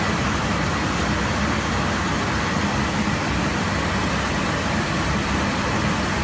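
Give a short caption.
Steady noise of air and engine inside a fighter jet's cockpit in cruise flight.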